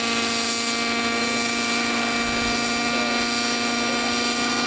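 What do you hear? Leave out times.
Knight 50 3D radio-controlled model helicopter in flight.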